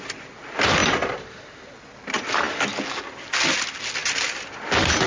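A door slams shut about half a second in, followed by several smaller knocks and thuds.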